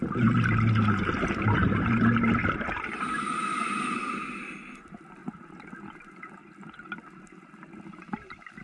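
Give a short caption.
A scuba diver breathing through an open-circuit regulator underwater.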